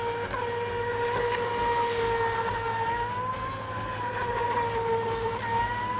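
Brushless electric motor of a Rage Black Marlin RC speedboat whining steadily at speed, the pitch wavering slightly as the boat turns.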